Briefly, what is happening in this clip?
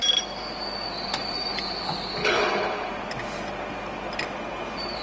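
Metal lathe: sharp metallic clicks and clinks as the tailstock is brought up and locked against the workpiece, over a steady high whine.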